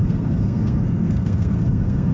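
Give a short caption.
Steady low rumble of engine and airflow noise inside the cabin of an Airbus A340-300 with its four CFM56 turbofans, heard from a window seat over the wing while the airliner is on approach.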